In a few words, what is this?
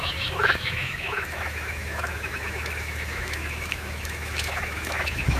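animal chorus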